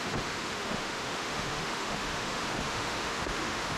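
Footsteps on a dirt trail, one about every half second, over a steady rush of flowing water.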